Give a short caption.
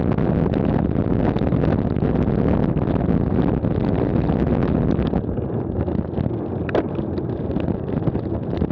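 Road bike juddering and rattling hard over cobblestones, with many knocks and wind on the microphone.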